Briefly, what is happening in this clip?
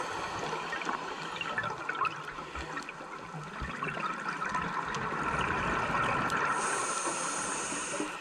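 Scuba diver breathing through a regulator, heard underwater.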